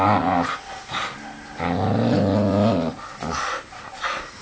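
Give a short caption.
A dog growling in play as it tugs and worries a jumper sleeve: two long growls.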